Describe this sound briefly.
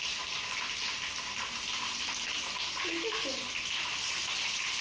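Chopped onions frying in hot oil in an aluminium pot, a steady sizzling hiss with fine crackles.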